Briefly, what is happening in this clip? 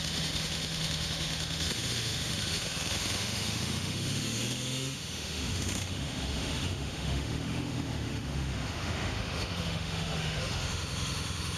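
Dnepr sidecar motorcycle's BMW-derived flat-twin engine idling steadily.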